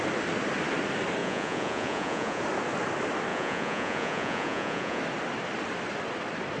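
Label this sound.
sea waves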